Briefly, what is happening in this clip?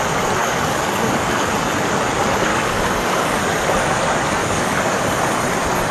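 Shallow rocky river flowing steadily over and around boulders, a constant even wash of water.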